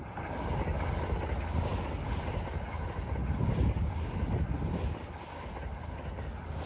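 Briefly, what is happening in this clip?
JR West 681/683-series limited-express electric train passing close by at high speed.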